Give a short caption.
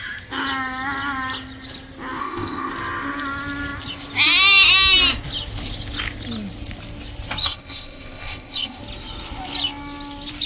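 Sheep bleating: several separate wavering bleats.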